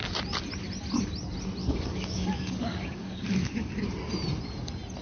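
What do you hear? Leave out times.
Many short, high chirps and squeaks come and go all through, with scattered light clicks and a low steady hum beneath them.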